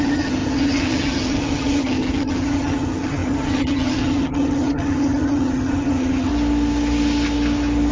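Steady hum holding one constant mid-low tone, with a low drone and a faint hiss beneath it.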